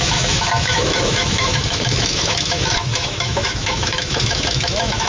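Two steel spatulas clattering and scraping on a large flat griddle (tawa), chopping and turning an egg and onion mixture in quick, uneven taps, over a steady low rumble.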